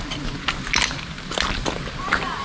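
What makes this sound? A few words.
footsteps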